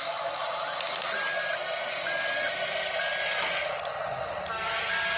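Radio-controlled toy excavators' small electric motors and plastic gearboxes whirring steadily as they work, with a string of short, high beeps.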